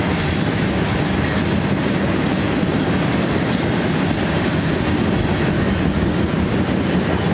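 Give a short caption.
Mixed freight train of tank cars and covered hoppers rolling past: steel wheels running on the rails in a steady, loud, continuous noise.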